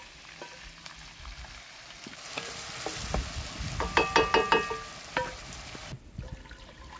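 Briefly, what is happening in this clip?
Green peppers frying in oil in a pan over a wood fire, stirred and turned with a wooden spatula, with many small clicks and clinks of utensils and dishes.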